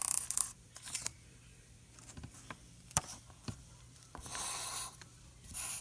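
Black felt-tip marker drawing on a paper calendar: four short scratchy strokes, two of them close together near the end as an X is drawn, with two light taps in between.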